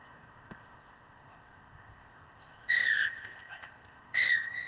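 Referee's whistle blown twice: a short blast about three seconds in that dips slightly in pitch, then a second blast a second and a half later that trails off. Faint open-air background between.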